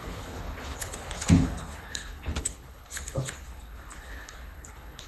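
Barber's scissors snipping hair over a comb: a scatter of small, crisp clicks, with a louder dull bump about a second in.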